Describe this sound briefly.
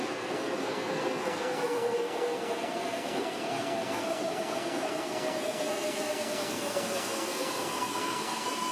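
R143 subway train pulling into an underground station and slowing to a stop.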